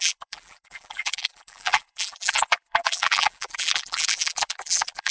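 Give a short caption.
Dry leaves and stems crackling and a plastic bag crinkling as dead plant material is pulled from flowerpots and bagged by hand.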